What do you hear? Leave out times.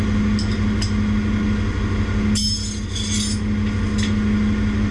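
Loud, steady drone of ship's engine-room machinery with a constant hum, heard from inside a large marine engine's casing.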